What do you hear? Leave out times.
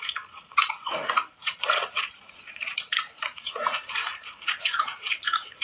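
Eating sounds of rice and mutton curry being mixed by hand and chewed: a dense, steady run of small wet clicks and smacks.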